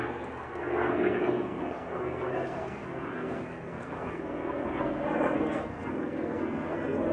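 Hawker Sea Fury T.20's radial piston engine and propeller in flight, a steady drone that swells and fades several times as the aircraft banks and turns.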